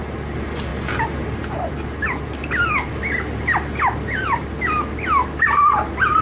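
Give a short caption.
Black mame-shiba puppy whining in many short, high, falling cries.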